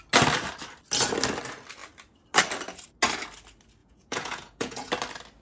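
Small 3D-printed plastic pieces clattering as they are dropped and shuffled into clear plastic storage boxes, in about seven short rattling bursts.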